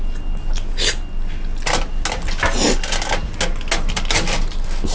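Aluminium foil spread over a table crinkling under hands, a rapid irregular series of sharp crackles and clicks.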